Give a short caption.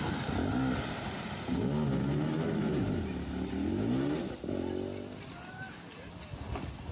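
Cars driving through a flooded ford: water rushing and splashing off the wheels and body over the low running of the engines.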